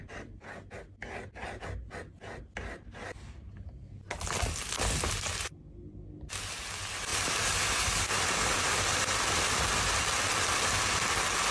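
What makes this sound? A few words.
frying pan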